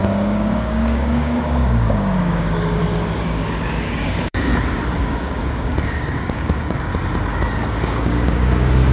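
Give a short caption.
Supercar engines in three passing clips. An Aston Martin DBS's V12 pulls away.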